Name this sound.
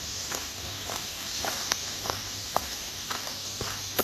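footsteps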